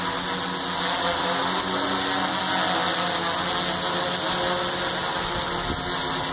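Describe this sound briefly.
Multirotor drone's electric motors and propellers buzzing steadily in flight, the pitch wavering slightly.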